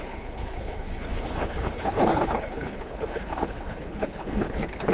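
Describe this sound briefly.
Mountain-bike ride noise on a rooty dirt descent: tyres running over dirt, the bike's frame and chain rattling, and several louder knocks as the wheels hit roots and bumps, over a steady low rumble.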